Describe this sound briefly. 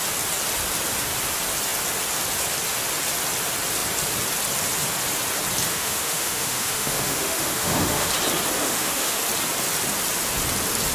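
Steady rainfall with thunder.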